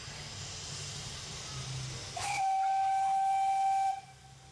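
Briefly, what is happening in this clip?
Steam locomotive 464.202 approaching with steady hiss and low running noise.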